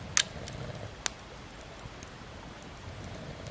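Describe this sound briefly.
Campfire crackling: four sharp pops.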